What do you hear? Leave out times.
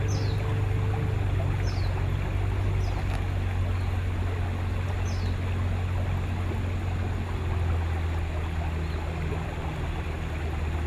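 Outboard motor of a small river boat running with a low steady hum under the rush of water along the hull.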